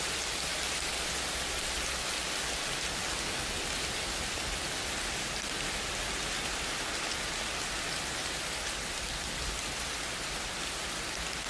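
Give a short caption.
Rain-sound track: a steady, even hiss of rain with faint scattered drop ticks, growing slowly a little quieter.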